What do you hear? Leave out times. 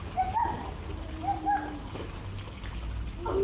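Pool water splashing and sloshing as children and a dog swim, over the steady trickle of the pool's water jet.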